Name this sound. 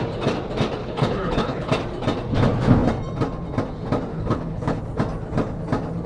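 train wheels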